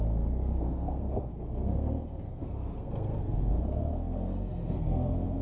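Small single-cylinder four-stroke ATV engine running steadily while the quad is driven over rough, rocky trail, its pitch rising and falling a little with the throttle.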